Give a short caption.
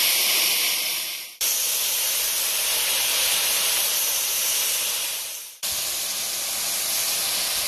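Stationary LMS Jubilee class steam locomotive hissing steam steadily.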